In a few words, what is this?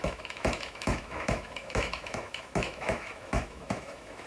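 punching ball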